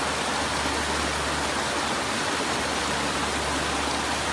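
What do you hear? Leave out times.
Steady rush of white water from a mountain stream tumbling over rocks.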